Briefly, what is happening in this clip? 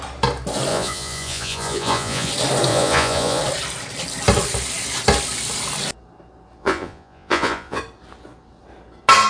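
Kitchen tap running into a stainless-steel sink while dishes and utensils clatter.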